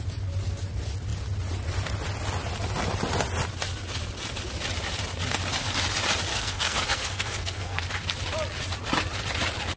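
Several people running over dry bamboo leaf litter: a dense crunching and rustling of many footsteps that grows louder and then stops abruptly near the end.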